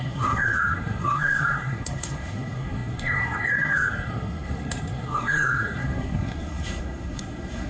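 Birds calling: short downward-sliding chirps in three brief groups, over a steady low background hum, with a few light clicks.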